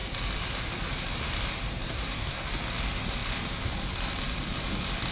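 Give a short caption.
Steady hiss of heavy rain on the shop roof, with a few faint clicks from a ratchet wrench working a set screw on a PTO shaft yoke.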